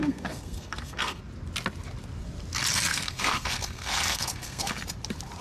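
Kitchen knife scaling a sea chub (Kyphosus) on a wooden board: a few sharp clicks and knocks of the blade, then a dense, loud scraping of scales coming off, from about two and a half seconds in for nearly two seconds.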